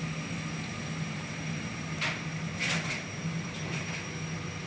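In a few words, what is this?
mechanical hum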